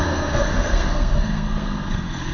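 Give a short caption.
The four-stroke single-cylinder engine of a 2018 KTM SX-F 250 motocross bike, heard from on board, revving up and dropping back again and again as the bike accelerates and backs off through corners.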